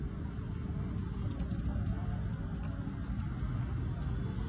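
Street traffic noise: a steady rumble of road vehicles.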